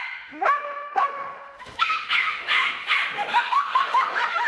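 Dogs barking, high-pitched and sharp, some barks rising in pitch, then a quick run of about three barks a second from about two seconds in.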